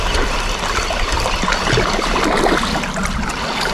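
Small waves lapping and trickling among shoreline rocks: a faint, steady wash with scattered small splashes.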